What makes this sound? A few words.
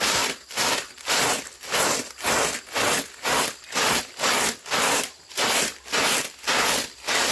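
broom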